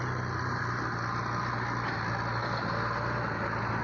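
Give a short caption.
A motor vehicle's engine running at a steady pitch.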